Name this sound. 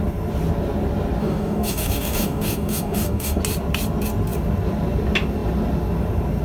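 hammer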